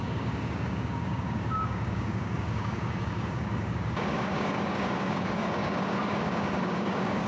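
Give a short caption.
Fire truck's engine running steadily.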